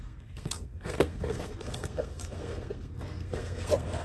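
Clear plastic cover film on a diamond painting canvas crinkling and rustling as the canvas is handled and smoothed flat by hand, with a few sharp crackles about a second in.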